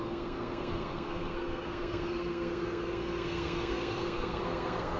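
Steady engine drone of a farm tractor working the field, one even low hum over a low rumble.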